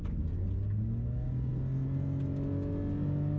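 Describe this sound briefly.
Naturally aspirated Suzuki Alto Lapin's 660 cc three-cylinder engine heard from inside the cabin, revving up hard in short bursts and dropping back again and again as the car accelerates between turns and slows for the next one. A few sharp clicks and knocks come through now and then.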